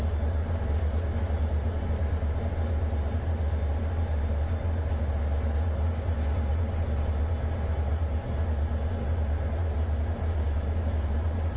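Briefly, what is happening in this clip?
Ship's engine running under way, a steady low drone that does not change.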